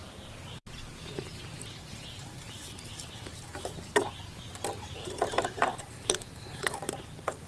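Small dry twigs crackling and clicking as they are lit and laid across the grate of a clay charcoal stove. About ten sharp cracks come in an irregular run from about three and a half seconds in.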